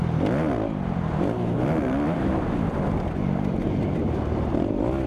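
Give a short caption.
Motocross bike engine heard from on the bike, revving up and falling back again and again as the rider accelerates and shifts through turns and straights of a dirt track.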